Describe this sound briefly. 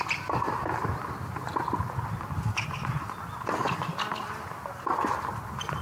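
A long tennis baseline rally on a hard court.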